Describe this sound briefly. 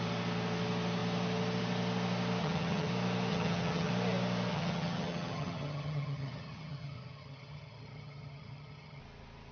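Isuzu Panther 2.5's four-cylinder diesel engine, warmed up with its thermostat fitted, held at high revs for a smoke-opacity emissions test. It runs steadily at speed.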